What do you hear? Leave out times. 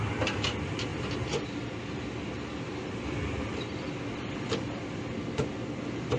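Gas furnace firing: the burners and the draft inducer motor running with a steady rush, broken by a few sharp clicks.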